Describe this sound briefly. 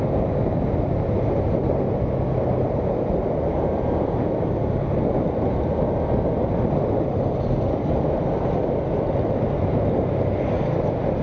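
Motorcycle riding at road speed, heard from a helmet-mounted camera: a steady, dense rumble of engine and wind noise, with no sudden events.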